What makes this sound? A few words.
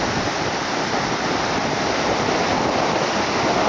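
ocean surf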